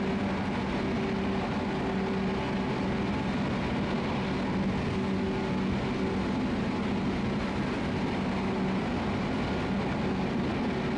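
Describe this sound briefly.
Cabin running noise inside the motor car of a 413-series electric multiple unit cruising at a steady speed: an even rumble of wheels on rail with a steady traction-motor hum. Outside is a tunnel, which makes the rumble even and enclosed.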